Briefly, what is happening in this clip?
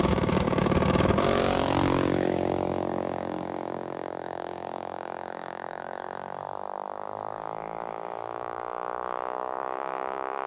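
Small-block minibike engines running and revving loudly.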